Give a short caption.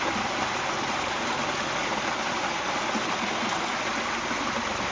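Stream water running and splashing over rocks in a small waterfall: a steady rushing that does not change.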